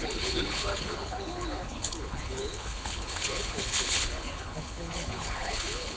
refrath, siebenmorgen, marktplatz, biomarkt
früher morgen, betrieb auf dem wöchentlichen biomarkt, stimmen, fahrradständer, tütenknistern aus- und einladen von waren
soundmap nrw - social ambiences - sound in public spaces - in & outdoor nearfield recordings